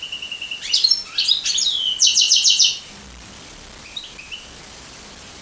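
Goldfinch × canary hybrid (a mule finch) singing: a phrase that opens with a fast even trill, runs into quick sweeping notes and ends in a loud rapid trill about three seconds in, followed by a few soft notes.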